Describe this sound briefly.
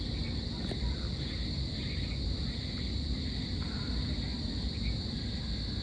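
Dusk insect chorus of crickets: a steady high buzz with a regular pulsing chirp underneath.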